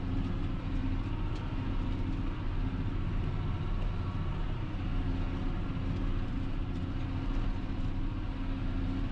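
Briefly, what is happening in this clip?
John Deere 6530 tractor's diesel engine running steadily under ploughing load, heard from inside the cab.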